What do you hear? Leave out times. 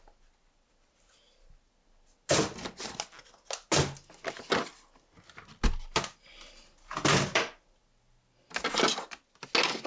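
Kitchen cupboards being emptied by hand: scattered knocks and thunks of items picked up and set down.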